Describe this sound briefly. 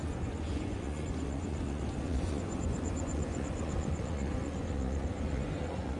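Night-time city street ambience: a steady low rumble of road traffic, with cars driving past.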